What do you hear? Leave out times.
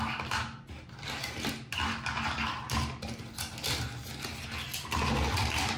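Small plastic toy kitchen pieces and their packaging being handled: light clicks, taps and clatter throughout.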